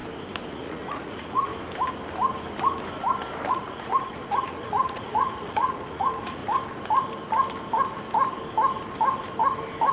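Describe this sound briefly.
White-breasted waterhen calling.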